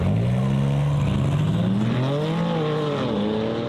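Two cars launching side by side in a drag race: a tuned BMW M3 G80 with its twin-turbo straight-six and Akrapovic exhaust, and a Mercedes-AMG GL-Class SUV, both accelerating hard from the line. The engine note climbs steadily, with a gear change about three seconds in.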